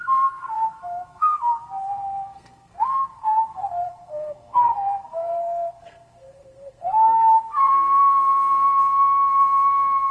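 A person whistling a short tune: three falling phrases, each opening with a quick upward slide into the first note. It ends on one long held note that fades out near the end.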